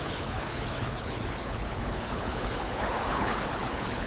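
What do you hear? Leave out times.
Container wagons of a freight train rolling steadily past on the track, a continuous noise of wheels on rail.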